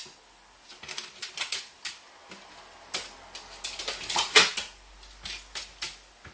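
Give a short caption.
Carrion crow's beak and claws tapping and scratching on a shallow plastic tray, irregular sharp clicks, with a couple of denser bursts of rustling as it makes bathing motions in the nearly empty, wet tray.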